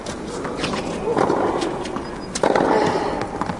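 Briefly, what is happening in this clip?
Tennis rally.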